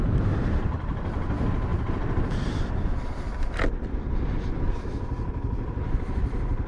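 Royal Enfield Himalayan's 411 cc single-cylinder engine running as the motorcycle is ridden over a stony off-road track, with one sharp click about three and a half seconds in.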